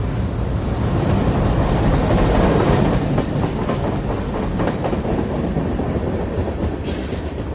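Train running on rails, swelling louder about two to three seconds in, then easing off, with a short burst of high hiss about seven seconds in.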